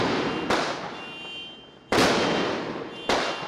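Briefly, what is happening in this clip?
A 16-shot aerial firework cake firing.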